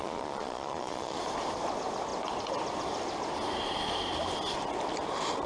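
Steady rushing of a shallow, rocky stream's current, with a few faint clicks near the end.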